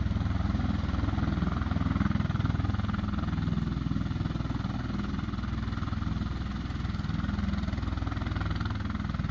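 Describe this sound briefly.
Steady engine and rotor rumble of a V-22 Osprey tiltrotor running nearby, mixed with a broad rushing hiss.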